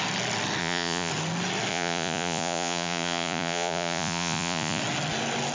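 Engines of several demolition-derby cars running and revving at once, their pitches rising and falling over one another. The sound cuts off suddenly about five and a half seconds in.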